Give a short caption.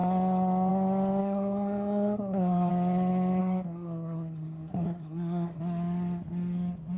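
Rally car engine coming closer, its revs falling in steps as it shifts down under braking.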